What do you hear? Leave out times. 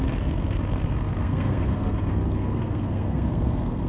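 Harley-Davidson V-twin motorcycle engine running steadily at cruising speed under a rider on the road, a low even drone with a rushing noise over it.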